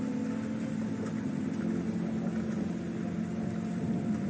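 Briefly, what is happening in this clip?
An engine running steadily over a loud rushing noise.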